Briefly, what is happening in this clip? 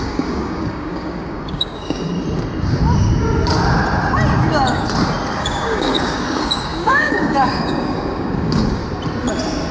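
Badminton racket strikes on a shuttlecock and sneaker squeaks on a wooden sports-hall floor during a rally, in a large echoing hall.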